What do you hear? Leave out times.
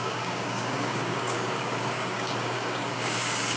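Bathroom sink tap turned on and running, water splashing into the basin.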